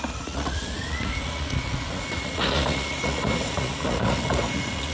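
Rear-loader garbage truck's diesel engine running with a low, steady rumble, and several sharp knocks and bangs in the second half as workers handle carts at the hopper.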